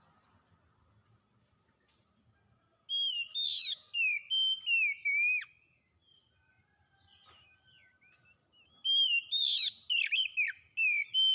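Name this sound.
magpie-robin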